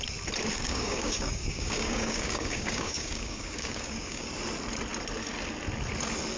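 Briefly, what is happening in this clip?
Mountain bike riding fast down a dirt trail: knobby tyres rumbling over packed dirt with the frame and parts rattling and clicking.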